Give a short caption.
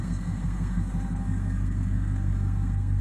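Engine of a customised classic pickup truck idling steadily.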